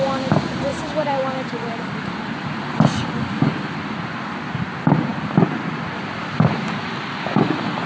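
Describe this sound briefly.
Fireworks and firecrackers going off around the neighbourhood.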